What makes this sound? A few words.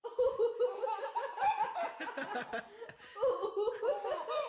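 baby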